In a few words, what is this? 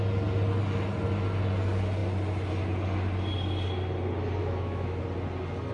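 engine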